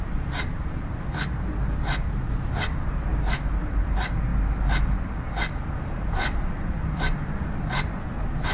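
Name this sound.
knife slicing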